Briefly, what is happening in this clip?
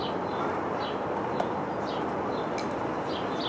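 Small birds chirping in short, scattered calls over a steady background noise.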